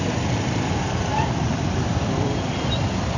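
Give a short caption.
Street traffic noise at a crowded junction: the small engines of many motorcycle taxis running amid general road noise, with faint voices in the background.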